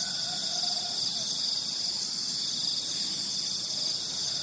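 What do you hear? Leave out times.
Steady, high-pitched chorus of insects such as crickets, trilling without a break.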